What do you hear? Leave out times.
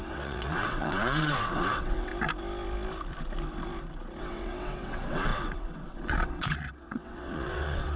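Dirt bike engine revving up and down as the bike rides a rough trail.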